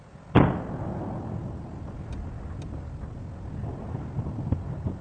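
Volcanic fissure eruption bursting out: a sudden loud boom under half a second in, then a continuous low rumble with scattered pops as lava fountains.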